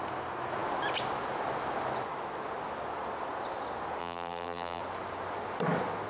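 A Cold Steel Shanghai Shadow throwing knife striking and sticking in a wooden target board: one sharp thunk near the end, with a short ring. Earlier, footsteps rustle through dry leaf litter with a small click.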